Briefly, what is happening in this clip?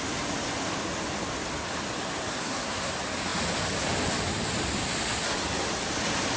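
Sea surf breaking and washing over a rocky shore: a steady rush of waves and foam that swells and eases gently as the waves come in.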